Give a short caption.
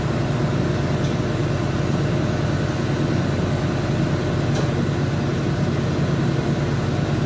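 Steady loud drone of running machinery in a ship's engine room, with a low hum and a few short clicks scattered through it.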